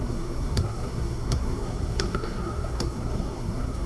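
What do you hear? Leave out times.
A few faint, spaced clicks of a computer mouse, placing anchor points with Illustrator's pen tool, over a low steady room hum.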